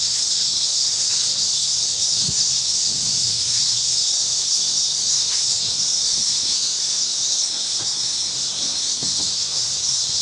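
A dense chorus of crickets singing, one steady high-pitched shrill with no breaks. Faint low rustles sound beneath it now and then.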